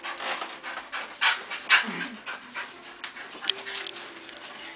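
English bull terrier panting fast, about four breaths a second, worked up from a game of tug; the panting eases off over the last few seconds.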